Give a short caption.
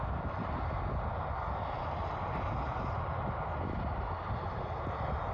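Airbus H135 rescue helicopter running on the ground, its turbines and turning rotor giving a steady rushing whine, with an uneven low rumble of buffeting underneath.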